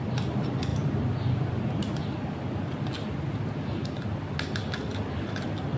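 Scattered light clicks and ticks of thin tin-can metal being bent and folded by hand, with a quick cluster of clicks about two thirds of the way through, over a low steady hum.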